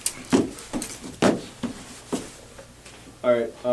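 Three sharp knocks about a second apart, with lighter clicks between, then a man's wordless vocal sound near the end.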